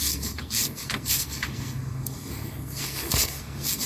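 Metal hand tool working on the oil cooler pipe fittings under the engine: a run of irregular light clicks and scrapes, with one sharper knock about three seconds in.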